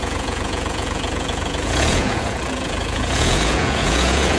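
Freshly overhauled engine running, a steady low rumble that swells louder twice, about halfway through and again near the end.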